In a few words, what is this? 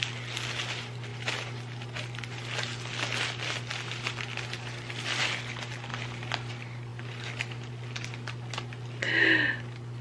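wrapping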